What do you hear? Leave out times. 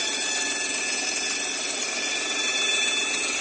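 Ryobi TBS-80 benchtop band saw running with a steady whine, its blade cutting through wooden boards.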